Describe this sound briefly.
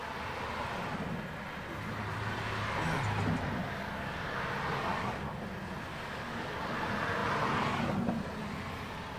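Road traffic: a few cars passing one after another.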